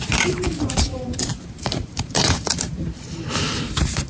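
Pokémon trading cards being handled and set down on a desk: several faint clicks and taps of card stock, the loudest about halfway through, and a short soft sliding rub near the end.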